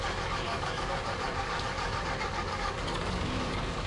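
Vintage truck engines idling in a line of waiting vehicles, a steady low rumble with a fast, even firing pulse and no revving.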